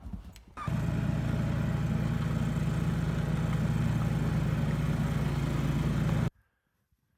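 Gas snowblower engine running steadily at a constant speed. It starts abruptly about a second in and cuts off suddenly after about six and a half seconds.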